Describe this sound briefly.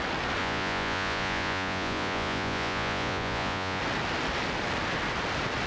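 Loud, steady wind rush over the microphone of a camera carried on a fast-flying FPV wing, with no motor tone standing out above it.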